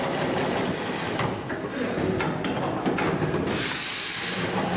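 Automatic cable processing machines running on a factory floor, with scattered mechanical clicks and two bursts of hissing, a short one at the start and a longer one about three and a half seconds in.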